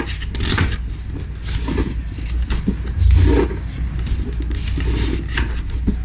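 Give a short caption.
Sketchbook pages being turned and smoothed by hand: a string of papery rustles and swishes.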